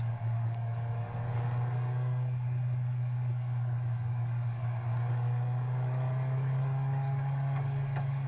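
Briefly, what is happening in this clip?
Toyota race car's engine running hard under racing load, heard loud from inside the cockpit.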